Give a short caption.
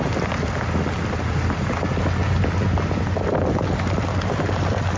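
Off-road vehicle driving along a gravel dirt road.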